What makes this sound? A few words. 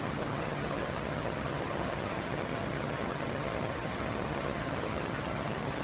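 waterfall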